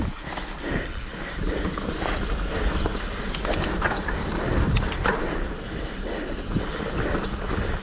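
Mountain bike riding down a rough dirt trail: the bike rattles and clicks over the ground, the freehub ratchet ticks, and tyre and wind noise rumble underneath.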